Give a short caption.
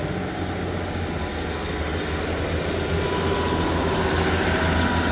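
Underfloor diesel engines of a Northern class 158 and class 150 diesel multiple unit working in multiple, pulling away from the station with a steady low engine drone.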